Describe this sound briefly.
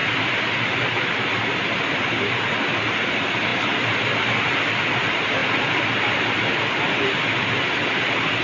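Rain falling steadily: an even hiss that neither builds nor fades.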